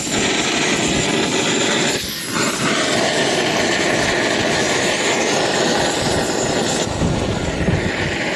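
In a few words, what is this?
camp stove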